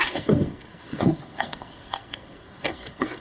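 A scatter of small clicks and knocks from a plastic jug of power steering fluid being handled and its screw cap turned back on.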